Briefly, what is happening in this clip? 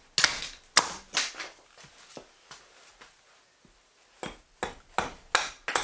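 Julia Kalthoff carving axe hewing a green maple spoon blank on a wooden chopping block.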